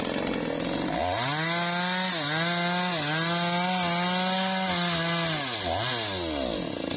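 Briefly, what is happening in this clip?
Two-stroke chainsaw running and being throttled up to full revs and back down.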